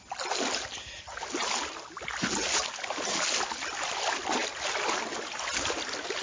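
Small waves lapping and washing on a sandy river beach, in uneven swells.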